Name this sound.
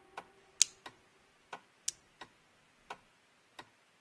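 clock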